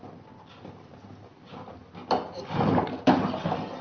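Steel ladle stirring thickened milk in a steel pot, scraping and knocking against the pot. It starts about halfway through with a sharp clink, with another clink a second later.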